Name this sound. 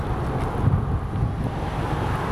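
wind noise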